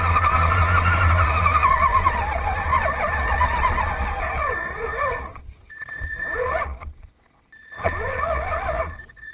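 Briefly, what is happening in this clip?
An electric RC scale crawler's motor and gear drivetrain whining, the pitch wavering up and down with the throttle over a low rumble. A thin steady high tone runs alongside.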